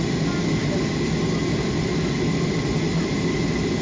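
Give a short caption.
Cabin noise of a Boeing 737 taxiing: the jet engines make a steady drone, with a thin steady whine above it.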